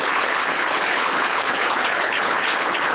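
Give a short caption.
An audience applauding, with steady, dense clapping.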